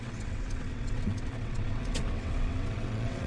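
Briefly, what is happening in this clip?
Engine and road noise heard inside a moving minibus, a steady low rumble.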